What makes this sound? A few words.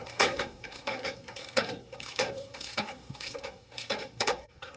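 ratchet wrench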